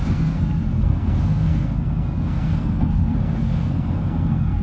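Boat engine running steadily at trolling speed, mixed with the rush of choppy water and wind buffeting the microphone.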